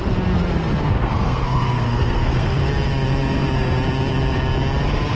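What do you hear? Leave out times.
Two-stroke TaG Cadet racing kart engine running at high revs.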